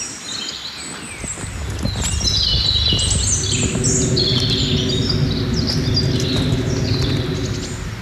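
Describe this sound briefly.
Woodland birds singing and chirping, many short high calls and trills overlapping throughout, over a low outdoor rumble.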